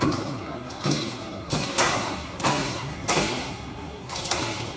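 Steady hammering from a building site: sharp blows struck evenly about one and a half times a second, each with a short ringing tail.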